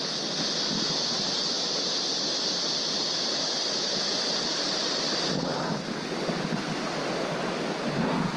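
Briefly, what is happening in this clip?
Steady rushing of a small forest stream.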